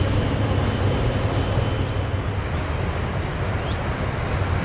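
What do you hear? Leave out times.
Steady low rumble of a passing cruise ship's engines, with faint steady hum tones and wind noise on the microphone.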